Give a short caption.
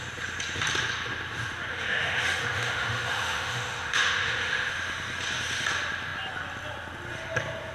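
Ice hockey play in a rink: skate blades scraping across the ice, with a few sharp clacks of sticks and puck.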